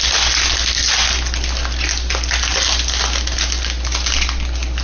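Gold foil wrapper of a trading card pack crinkling and tearing as it is pulled open by hand. The crinkling is busiest in the first two seconds, then thins out, with a short burst near the end.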